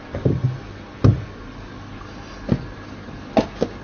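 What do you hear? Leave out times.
Irregular clinks and knocks of small hard objects.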